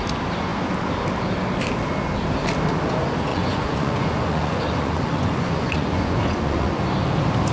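Steady low rumble of street traffic, with a few faint crisp crunches from a thin, crispy pizza slice being bitten and chewed.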